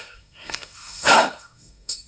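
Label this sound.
handling noise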